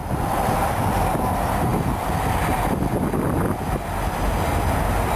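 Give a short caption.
Buffalo & Pittsburgh EMD SD60 diesel locomotives approaching with a freight train, giving a loud, steady rumble.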